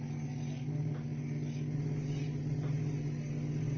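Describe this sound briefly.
A motorcycle engine running steadily.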